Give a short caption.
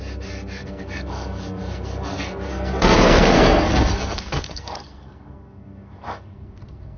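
An ape's panting breaths with a few short grunts.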